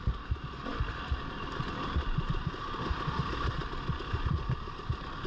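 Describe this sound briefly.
Off-road motorcycle engine running hard and revving up and down as the bike is ridden, with a heavy rumble.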